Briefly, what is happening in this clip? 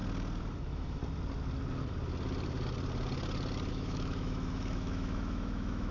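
Cruiser motorcycle engine running on the move.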